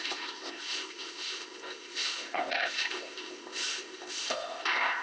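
A few sharp clinks of steel kitchenware and a wooden rolling pin being handled on a hard floor, about two and a half seconds in, over a steady low background. A short pitched sound near the end.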